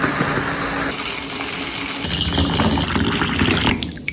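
Dry rice grains pouring from a bag into a glass bowl, then a stream of water pouring into the bowl over the rice and filling it.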